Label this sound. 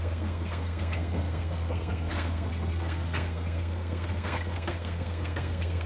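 conveyor belt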